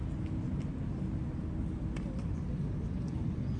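Low, steady rumble of a yacht's engine running at idle alongside the quay. A steady hum stops about halfway through, and a few faint clicks sound over it.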